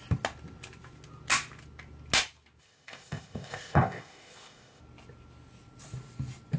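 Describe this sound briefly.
Plastic retaining clips of a Nissan car radio's front panel snapping into place as the panel is pressed onto the unit's body: a series of sharp clicks.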